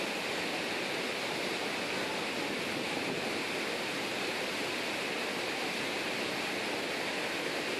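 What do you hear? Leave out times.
Steady, loud rush of falling water from the Iguazu Falls cascades and the white-water river churning below them.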